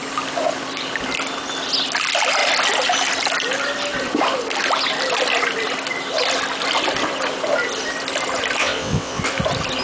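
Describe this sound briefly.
Swimming-pool water splashing and trickling as someone moves slowly through it.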